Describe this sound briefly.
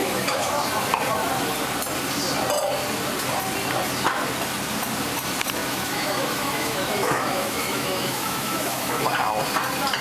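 Okonomiyaki sizzling on a hot teppan griddle. Irregular scrapes and clinks come from a sauce brush, sauce pot and metal utensils working over the griddle.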